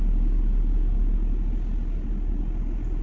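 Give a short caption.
Cologne Stadtbahn light-rail car running, heard from inside the car: a steady low rumble.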